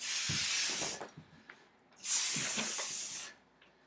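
A man hissing in imitation of a snake: two long hisses, each a little over a second, about two seconds apart.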